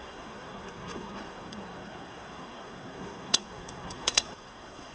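Small wood fire burning in a metal camp stove, with a few sharp crackles and pops in the second half, two of them close together.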